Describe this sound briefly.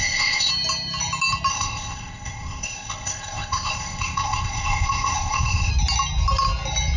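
Bells worn by grazing livestock clanking irregularly, several bells ringing at once with overlapping tones, over a low rumble.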